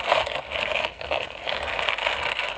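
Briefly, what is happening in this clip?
Plastic mailer wrapping crinkling and crackling as hands pull and tear at it, in irregular surges.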